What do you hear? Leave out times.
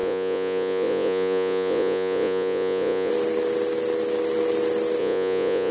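JetCat PTH-2 turboshaft turbine and rotor of a radio-controlled Vario Alouette II scale helicopter running steadily in flight: a few steady held tones over an even rushing hiss, heard from a camera mounted on the airframe.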